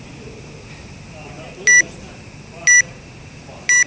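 Workout interval timer giving three short high countdown beeps, one a second, counting down to the start of a timed workout.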